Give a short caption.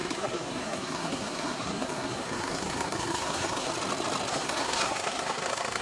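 Class 37 diesel locomotive's English Electric engine running as it hauls a short rake of coaches past and away.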